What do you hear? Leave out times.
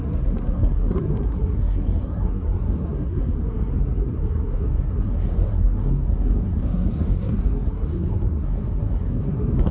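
Steady low road and engine rumble of a moving car, heard from inside the cabin, with a faint hum that comes and goes and a few light knocks.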